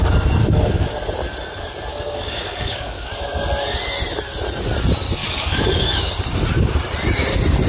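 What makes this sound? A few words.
wind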